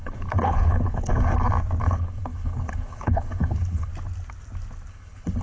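Underwater rumble of water rushing past the camera housing as a freediver kicks up toward the surface, with scattered sharp clicks and knocks; it eases off briefly near the end.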